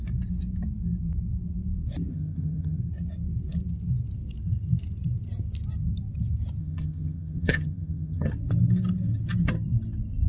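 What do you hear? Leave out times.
A knife cutting slices off a raw green mango by hand, with irregular small clicks and taps as the slices are dropped into a steel bowl.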